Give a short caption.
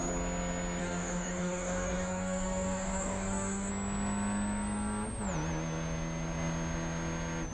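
Spec Miata race car's four-cylinder engine running hard at high revs, its pitch climbing slowly.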